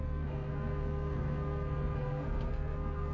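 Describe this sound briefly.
Hitachi ZX48U mini excavator's diesel engine running steadily under working load, heard from the operator's seat, with several steady whining tones over its low rumble.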